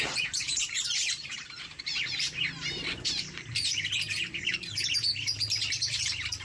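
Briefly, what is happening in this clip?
A flock of lovebirds chattering: a dense, unbroken stream of high-pitched chirps and squawks.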